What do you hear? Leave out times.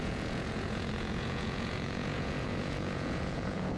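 Racing kart engines running hard on a dirt oval, heard from on board one kart: its own engine is close and loud, with other karts' engines alongside. The engine pitch rises and falls a little through the turns.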